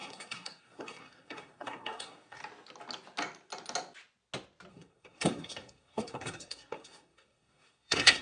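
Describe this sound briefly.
Scattered clicks and knocks of wooden-handled parallel bar clamps being worked and handled.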